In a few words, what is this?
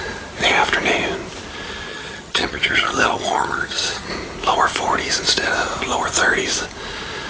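whisper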